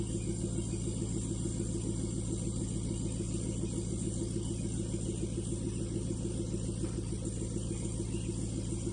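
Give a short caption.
Ford 6.7 Powerstroke V8 turbo-diesel idling steadily, heard from behind at the exhaust.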